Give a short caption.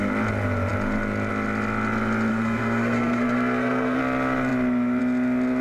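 Onboard sound of a vintage heavyweight production racing motorcycle's engine running at high revs. Its pitch climbs slowly.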